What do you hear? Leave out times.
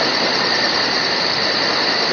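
Steady chorus of insects such as crickets: a constant high trill with fast pulsing, over an even hiss.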